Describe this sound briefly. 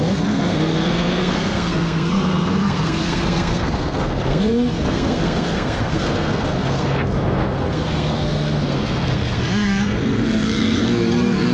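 Dirt bike engine heard up close from the bike itself while riding, revving up and down through the throttle and gears.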